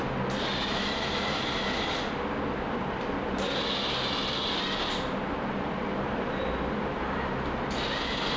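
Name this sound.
robot motor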